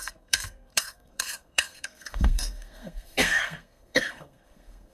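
Spoons clinking against ceramic bowls in a run of sharp, irregular taps while eating. There is a low thud about two seconds in and a loud breathy burst about a second later.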